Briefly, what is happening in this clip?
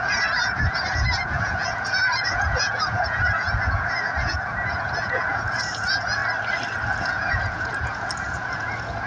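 A large flock of geese in flight, honking.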